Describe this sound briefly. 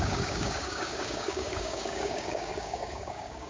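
Garden pond fountain splashing and bubbling steadily, the water churning up around a stainless steel ball.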